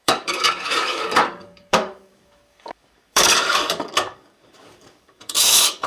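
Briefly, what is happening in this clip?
Steel bar clamps clanking and rattling against welded steel hangers as they are hung in a clamp rack one after another. It comes as about ten short bursts of metal clatter and clicks, with brief pauses between.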